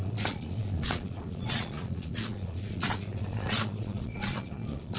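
Footsteps at an even walking pace, about three steps every two seconds, over a steady low hum.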